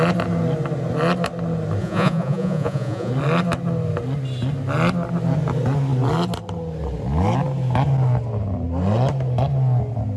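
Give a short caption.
Three cars with loud aftermarket exhausts revved together: a straight-piped Hyundai i20, a straight-piped diesel Ford Figo and a Honda City i-VTEC with a valvetronic exhaust. Their engine notes rise and fall over one another again and again.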